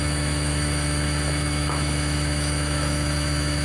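Steady electrical mains hum with a constant hiss underneath, and a faint click about two seconds in.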